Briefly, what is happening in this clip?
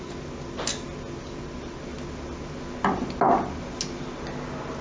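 Small metal pistol parts clicking and knocking as the spring-loaded stud and magazine release button are worked out of a Sig Sauer P226 frame.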